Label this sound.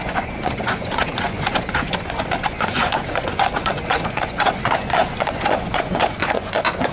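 horse hooves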